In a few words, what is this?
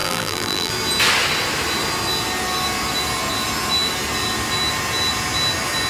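guillotine machine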